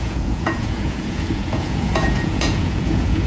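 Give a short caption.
Pork cubes and onions sizzling in a nonstick pan as a wooden spatula stirs them, with a few sharp knocks of the spatula against the pan.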